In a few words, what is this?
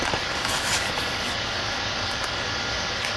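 clicks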